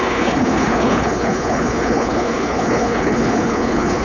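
Steady mechanical noise with a wet hiss from a water-cooled marble-cutting saw, its blade running under streams of cooling water. The higher part of the hiss drops away about a second in.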